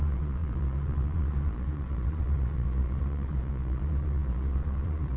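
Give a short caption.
Steady in-cabin road noise of a Mercedes-Benz car cruising at motorway speed, mostly a low rumble with no changes in pace.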